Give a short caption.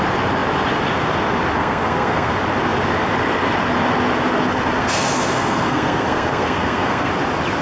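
Kobelco SK200 crawler excavator's diesel engine running steadily as the machine works.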